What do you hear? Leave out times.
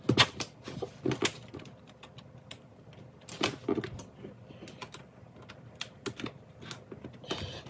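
Scattered, irregular clicks and taps from handling a Lenovo ThinkPad 11e Chromebook and plugging a USB flash drive back into its side port.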